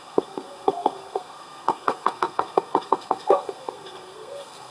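A few scattered light knocks, then a quick, even run of about ten sharp knocks, some six a second, which stops about three and a half seconds in.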